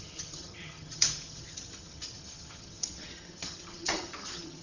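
A crawling baby's hands patting a tile floor: a few scattered sharp pats, the loudest about a second in, over steady background noise.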